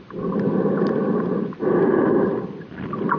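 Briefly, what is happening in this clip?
Muffled underwater water noise picked up by a submerged camera: rough surges of sloshing water, broken by short lulls, with scattered sharp clicks and taps.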